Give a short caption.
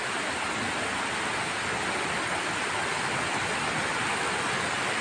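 Heavy rain pouring onto paved ground and roofs: a dense, steady hiss of falling water.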